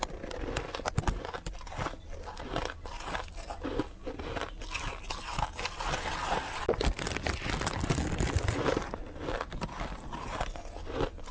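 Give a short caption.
Close-miked crunching and chewing of mouthfuls of frosty white ice, mixed with a plastic rice paddle scraping and scooping through a bowl of it.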